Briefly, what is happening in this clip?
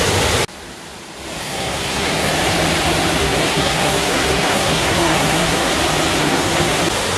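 Waterfall and rocky mountain stream rushing: a loud, steady noise of falling and running water.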